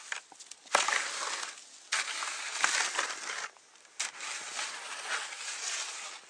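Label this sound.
snow shovel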